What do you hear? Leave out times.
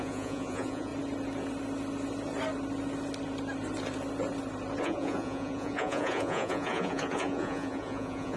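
JCB 3DX backhoe loader's diesel engine running steadily as it works its hydraulics. Over it come bursts of crunching and scraping from the digging bucket tearing through soil and brush.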